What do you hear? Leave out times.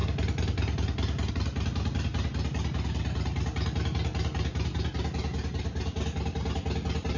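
Harley-Davidson Sportster 883 Iron's air-cooled 883cc Evolution V-twin idling steadily through an aftermarket Vance & Hines exhaust, on a stage 1 tune.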